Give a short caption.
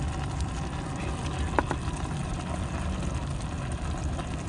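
Broth with vegetables simmering in a small wok over a miniature wood fire, a steady bubbling over a low rumble.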